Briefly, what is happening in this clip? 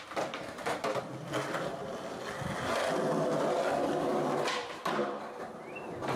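Skateboard wheels rolling on smooth pavement, broken by several sharp clacks of the board's tail popping and the board landing and slapping down.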